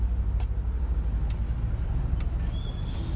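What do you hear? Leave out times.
Steady low rumble of passing road traffic.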